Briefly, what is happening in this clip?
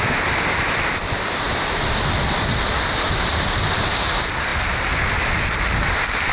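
Sea surf breaking and washing in a steady hiss.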